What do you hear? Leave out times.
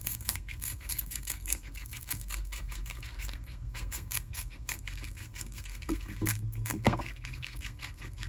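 Two guinea pigs chewing crisp celery stalks and leaves: quiet, rapid crunching and tearing bites, with a few sharper snaps.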